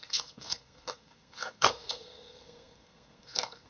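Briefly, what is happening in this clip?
A deck of oracle cards being shuffled by hand: an irregular run of faint, soft clicks and snaps as the cards slide and hit one another.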